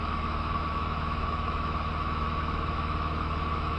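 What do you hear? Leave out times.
Cessna 150's four-cylinder Continental O-200 engine and propeller running steadily in level flight, heard inside the cabin under a constant rush of airflow noise.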